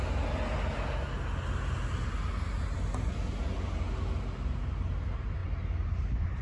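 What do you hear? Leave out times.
A steady low rumble with a vehicle going past.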